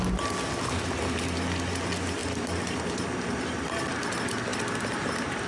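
Thick red pepper paste cooking down in a pot, bubbling faintly with scattered small pops and a couple of sharper pops about two and a half and three and a half seconds in, while a wooden spoon stirs it. Most of the paste's water has cooked off, so it bubbles in thick blobs and spits.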